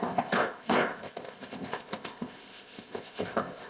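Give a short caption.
Crockpot slow cooker's metal housing and base plate knocking and clattering as they are shifted and lined up by hand.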